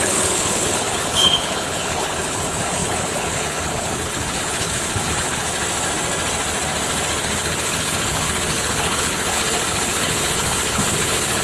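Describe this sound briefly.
Ride-on miniature railway locomotive, a diesel-outline engine, running steadily as it rolls along the small-gauge track and draws to a stop.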